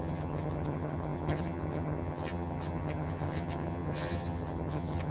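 Steady low background rumble and hum, with a few sharp knocks of a basketball bouncing on the concrete court and hitting the rim.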